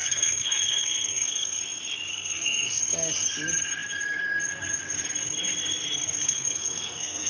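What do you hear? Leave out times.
Insects trilling.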